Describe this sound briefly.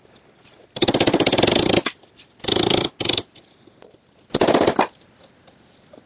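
Ball-peen hammer tapping a painted stainless steel window glass channel against a wood block, in five bursts of rapid light metallic taps, working a bend out of the channel.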